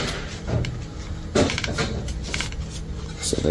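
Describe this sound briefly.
A small white box handled and shaken in gloved hands, with faint clicks from a loose earring inside it and a few short rustles, over a steady low hum.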